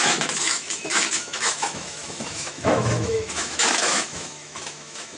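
Styrofoam boxes and plastic packaging being handled, rustling and scraping in short irregular bursts, with a brief voice about three seconds in.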